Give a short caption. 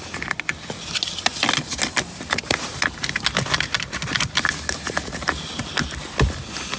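Small plastic clicks and rattles from a 2013 Toyota Prius v rear seat belt buckle as its plastic cover is fitted back over the latch mechanism and pressed into place.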